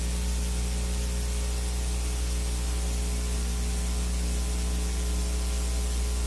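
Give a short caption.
Steady electrical hum with a ladder of overtones under a constant hiss, and no other sound: the noise floor added to a silent film's transfer, which has no soundtrack of its own.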